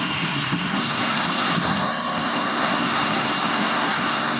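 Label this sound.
jet aircraft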